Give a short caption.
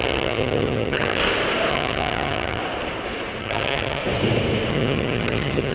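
Ice hockey rink sound picked up close to a skating player.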